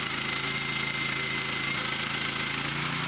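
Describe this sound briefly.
Portable sawmill's engine running steadily under load while cutting a log.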